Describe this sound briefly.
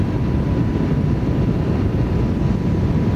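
Motorboat engine running steadily under way, mixed with wind on the microphone.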